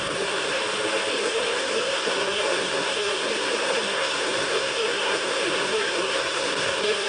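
Steady airflow hiss of a hot air rework station blowing onto the logic board, with a faint hum under it.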